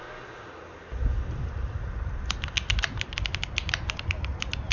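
Rapid, irregular sharp clicks inside a car, starting about halfway through, over a low rumble that comes in about a second in.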